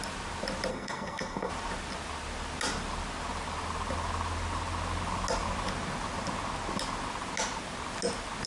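Dimple pick and tension wrench working the pins of an Abus EC750 Extra Classe 6-pin dimple cylinder: small, sharp metallic clicks at irregular intervals, with a quick flurry of them near the end.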